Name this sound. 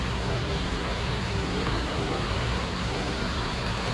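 waterfall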